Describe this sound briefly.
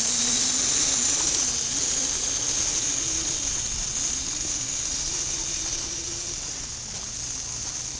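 Razor electric dirt bike's motor whining, its pitch wavering up and down with the throttle over a steady hiss, growing fainter as the bike rides away.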